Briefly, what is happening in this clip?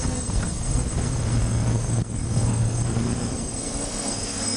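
Motors and propellers of a small remote-controlled camera aircraft in flight: a steady hum over a dense rushing noise.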